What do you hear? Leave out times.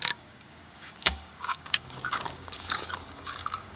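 Shells slid into the chambers of a 1906 L.C. Smith 12-gauge side-by-side double-barrel shotgun.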